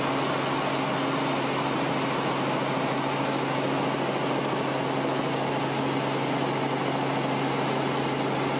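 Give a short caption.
Robinson R44 Raven helicopter in flight, its engine and rotor making a steady drone inside the cabin.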